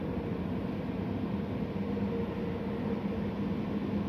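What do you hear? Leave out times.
Metro train approaching through the tunnel and pulling into an underground station: a continuous rumble of wheels on rail with an electric motor whine that slowly falls in pitch as the train slows.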